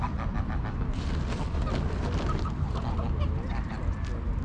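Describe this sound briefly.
A flock of greylag geese feeding close by, giving many short, soft honks and calls scattered through, over a steady low rumble.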